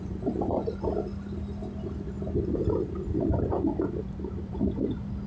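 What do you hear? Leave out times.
Road noise heard from inside a moving car: uneven low rumbling and bumps over a faint steady hum.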